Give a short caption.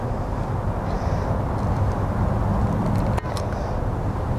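A low background rumble grows steadily louder throughout and is the loudest sound.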